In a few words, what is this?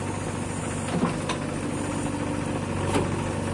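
backhoe loader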